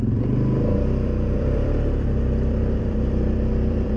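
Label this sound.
ATV engine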